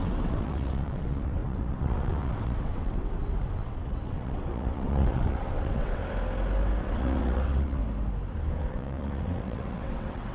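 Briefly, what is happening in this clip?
Road traffic passing close: cars and a delivery van drive by over a steady low rumble.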